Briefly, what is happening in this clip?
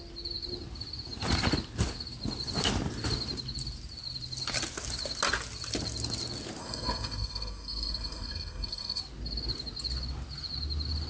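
A heavy woollen blanket being shaken, handled and spread out on a wooden platform, with rustling and flapping, scattered knocks and steps on the boards.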